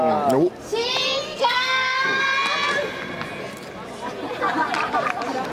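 Shouted cheering voices from a youth baseball bench or stands, with one voice holding a long high-pitched call for about two seconds, over crowd chatter.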